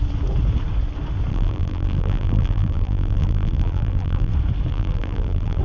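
Wind buffeting a helmet-mounted microphone over the rumble of bicycle tyres rolling fast on a dirt trail, with a rougher, louder hiss near the end.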